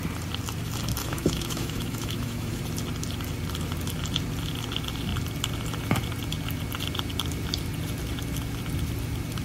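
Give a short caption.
Flemish Giant rabbit chewing banana from a hand.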